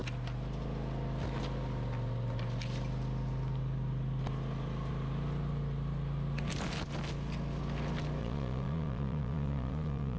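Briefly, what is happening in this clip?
Polaris RZR Pro XP 4 side-by-side's turbocharged twin-cylinder engine running at a fairly steady speed that rises and falls a little while driving, with scattered sharp knocks and scrapes from the machine working over rough trail.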